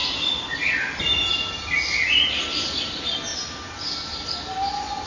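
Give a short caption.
Birds singing.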